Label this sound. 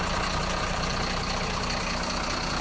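truck engine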